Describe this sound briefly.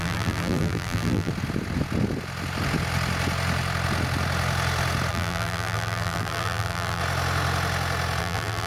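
Ford Major tractor's engine running steadily under load while pulling a two-furrow plough.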